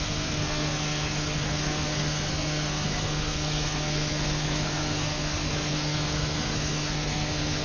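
Steady hiss with a low hum underneath, unchanging throughout: the background noise of an old archival recording, with no other sound.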